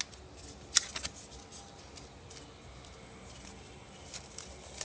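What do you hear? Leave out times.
Cardboard phone box and paper inserts being handled: a few scattered light taps and clicks.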